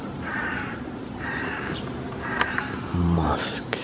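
A bird calling three times, about a second apart, with a brief low murmur just after three seconds in.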